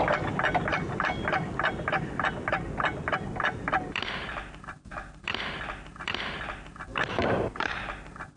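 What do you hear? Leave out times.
Many clocks ticking at once, a dense fast clatter of overlapping ticks.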